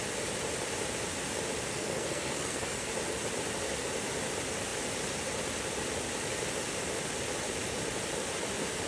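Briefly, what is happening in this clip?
Water spraying in a fine mist onto wet mulch: a steady, even hiss.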